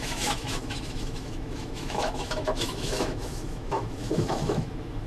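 Hard plastic card holders and a foam-lined card case being handled, stacked and set down on a table: scattered clicks, taps and rubs, with one sharp click about four seconds in.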